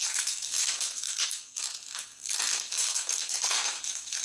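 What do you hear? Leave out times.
Plastic foil wrapper of a trading-card pack crinkling as it is torn open and handled, in a string of uneven crackly bursts.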